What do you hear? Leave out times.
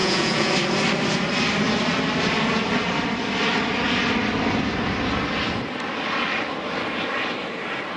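Twin-turbofan jet airliner climbing out after takeoff and passing overhead: loud, steady jet engine noise.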